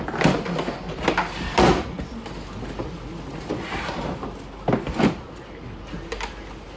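Peg Perego Corral T-Rex 330W plastic children's quad being turned over and set down, its plastic body and wheels knocking against the floor: several knocks, the loudest about two seconds in and two more close together about five seconds in.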